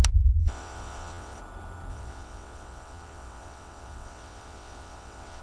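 A low rumble with faint clicks cuts off suddenly under half a second in. What follows is quiet, steady hiss with a thin, constant high-pitched electrical hum: room tone.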